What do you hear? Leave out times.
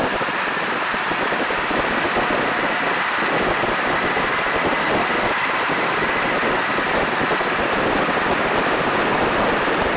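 Steady, loud rush of wind mixed with the drone of a biplane's engine in flight, heard from a camera on the wing.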